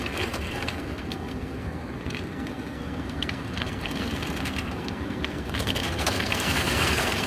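Heavy rain on a window pane: a steady rush of rainfall with many small, irregular ticks of drops hitting the glass, growing a little louder about five and a half seconds in.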